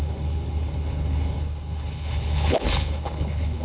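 A golf iron striking the ball off the tee: one sharp crack about three quarters of the way in, over a steady low background hum.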